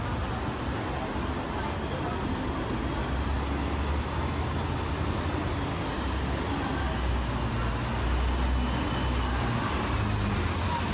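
Street traffic noise, with a double-decker bus coming down the road and passing close below. Its low engine rumble builds from about three seconds in and eases off near the end.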